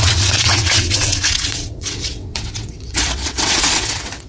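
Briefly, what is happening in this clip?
Paper and plastic wrappers being crumpled and rustled by hand in irregular bursts, with a few sharp crackles.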